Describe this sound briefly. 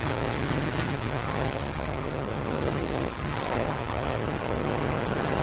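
Rushing whitewater of a river rapid, heard from a kayak running through it, with water and wind buffeting the helmet-mounted microphone.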